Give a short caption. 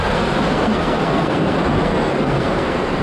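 Ocean surf washing against the boulders of a rock jetty, with wind buffeting the microphone.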